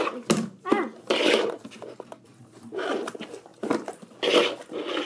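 Packaging rustling in about five bursts as it is handled and opened.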